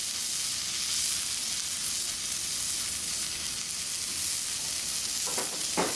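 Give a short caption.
Steak sizzling steadily as it sears on the flat steel top of a Pit Boss griddle, an even frying hiss that holds throughout.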